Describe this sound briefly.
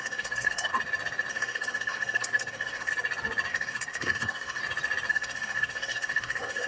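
A heap of straw burning, with scattered small crackles, over a constant high-pitched drone.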